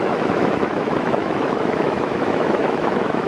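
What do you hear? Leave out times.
Mondial Maxi Power Black 140 W 40 cm fan running at top speed: a steady, loud rush of air. The owner puts the noise down to air forcing its way through the fan's narrow-slatted, old-design grille.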